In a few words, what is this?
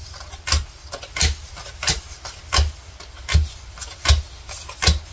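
booster pack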